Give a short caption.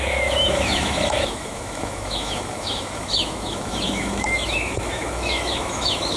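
Outdoor birdsong ambience.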